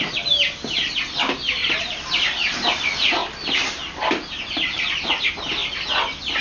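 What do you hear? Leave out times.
Chickens clucking, with a dense stream of high, short chirps that goes on throughout.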